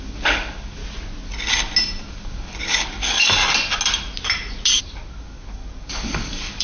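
Lines of metal letterpress type and thin lead spacing strips clinking and tapping against each other and the press bed as they are handled and set in place. The knocks come irregularly, with a busier run of clinks in the middle.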